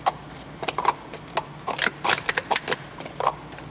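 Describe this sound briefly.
Plastic sport-stacking cups clattering in quick, irregular clicks as they are stacked up and brought back down on a mat, over a steady low hum. The sound begins after a moment of silence.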